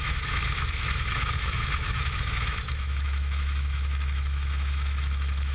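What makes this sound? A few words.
aircraft engine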